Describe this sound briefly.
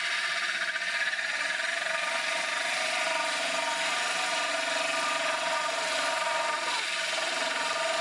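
Corded power drill running steadily as its bit grinds through the aquarium's glass panel under a stream of cooling water, a gritty grinding over the motor's steady tone.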